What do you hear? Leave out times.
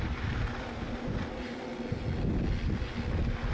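Wind buffeting the microphone in uneven gusts.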